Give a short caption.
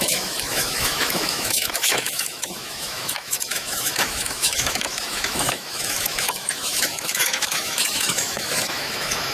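Thin split-bamboo strips clicking and rattling against the ribs of a bamboo frame as they are woven in and out, a quick, irregular run of light taps.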